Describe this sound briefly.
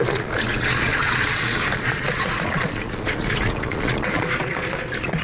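Wax pellets poured from a plastic tub into a tank of molten wax.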